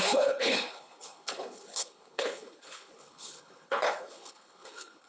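A person coughing, twice in quick succession about half a second in, followed by two more short, sharp sounds a couple of seconds apart.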